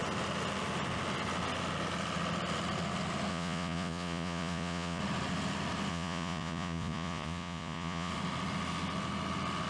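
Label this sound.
tractor engine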